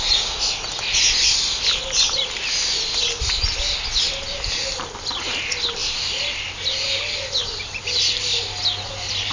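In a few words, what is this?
duckling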